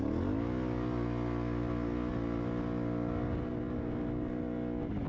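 Can-Am Renegade XMR 1000R ATV's V-twin engine revving up as it pulls away, holding a steady pitch under throttle for about four seconds, then dropping off near the end.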